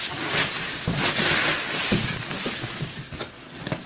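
Cardboard and packing paper rustling as a cardboard box is handled and its flaps are pulled open, with a few light knocks.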